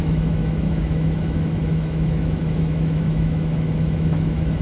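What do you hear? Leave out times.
Jet airliner's engines running at low power, heard from inside the cabin as the plane taxis: a steady drone over a low rumble.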